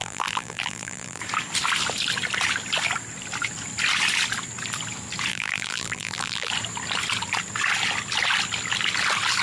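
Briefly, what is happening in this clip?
Hands splashing and sloshing through shallow muddy water in irregular bursts, groping in the mud for fish by hand.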